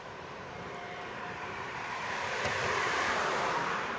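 A vehicle passing close by, its rushing noise swelling to a peak about three seconds in and starting to fade at the end.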